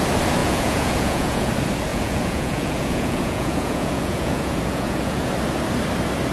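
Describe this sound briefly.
Surf breaking and washing up the beach.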